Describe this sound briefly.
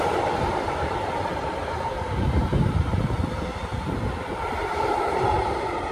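A freight train of tank wagons rolling past: a steady rush and rumble of steel wheels on rail that swells and fades as the wagons go by.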